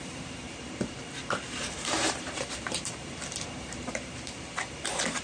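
Plastic vacuum storage bag of dried beans crinkling and rustling as it is handled, with scattered light clicks.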